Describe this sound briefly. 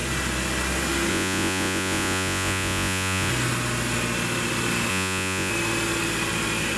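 Toyota 1ZR 1.6-litre four-cylinder petrol engine starting up.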